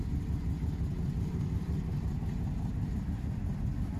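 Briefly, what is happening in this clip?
Classic car engine running with a deep, pulsing rumble.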